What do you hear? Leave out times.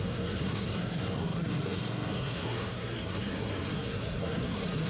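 A steady mechanical hum with a constant low tone, typical of town traffic.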